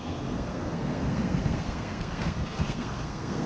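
Wind buffeting the camera's microphone outdoors: a steady low rushing rumble that starts a moment in.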